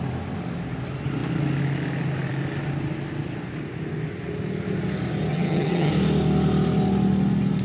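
An engine running steadily with a low hum that grows louder about five seconds in.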